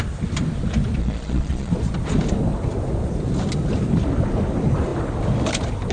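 Steady low rumble of wind and water noise aboard a fishing boat, broken by a few sharp knocks.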